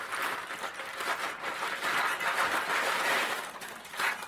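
Gift-wrapping paper rustling and crinkling as a small present is unwrapped by hand, with one sharper, louder crackle a little past four seconds in.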